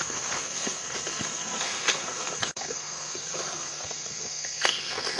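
Footsteps on a forest trail and leaves rustling and brushing as someone pushes through undergrowth, over a steady high insect drone. The sound drops out briefly about halfway through, and a few short chirps come near the end.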